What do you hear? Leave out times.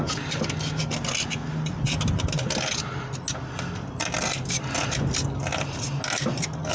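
A small hand tool scraping carbon deposits out of the combustion chambers of a Morris Minor's cast-iron cylinder head: irregular short scratches and ticks of metal on metal.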